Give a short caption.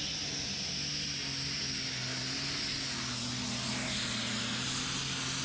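A heavy engine running at a steady speed, a constant low drone that doesn't rise or fall.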